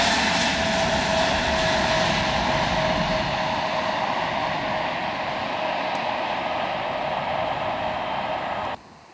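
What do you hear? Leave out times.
Boeing 777 jet airliner taking off at full thrust.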